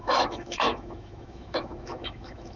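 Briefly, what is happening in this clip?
A utensil stirring milk-and-flour béchamel in a pot, scraping and knocking against the pan to keep the sauce from going lumpy as it thickens.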